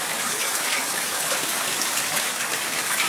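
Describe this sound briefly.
Heavy hail mixed with rain pounding down on grass, pavement and standing water: a dense, loud, steady hiss with many small sharp impacts of penny- and quarter-sized hailstones.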